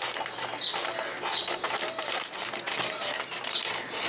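Scissors cutting through the edge of a paper courier bag: a run of irregular crisp snips with the paper crinkling as it is cut and handled.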